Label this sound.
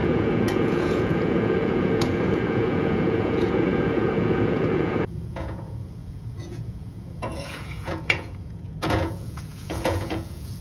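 kitchen utensils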